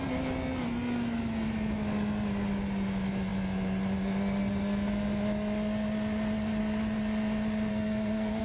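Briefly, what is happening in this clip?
Yamaha R6 sportbike's inline-four engine running under way, heard from the bike.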